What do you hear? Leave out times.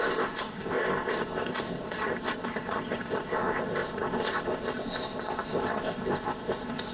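Crisp lettuce leaves crinkling and crackling as they are folded around meat by gloved hands, mixed with close-miked chewing. It is an irregular patter of small crackles with a few louder bursts.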